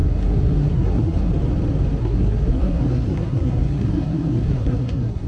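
Lexus LX470's V8 engine running under load as the SUV crawls up a rough, rocky trail, a steady low rumble that fades slightly near the end as it moves away.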